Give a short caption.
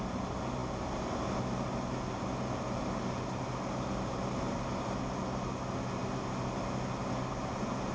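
Cessna 172SP's four-cylinder Lycoming engine and propeller running steadily in flight, a constant loud drone heard inside the cockpit.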